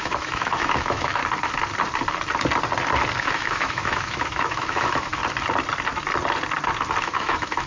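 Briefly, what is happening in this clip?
Flour-coated chicken pieces frying in hot oil in a saucepan.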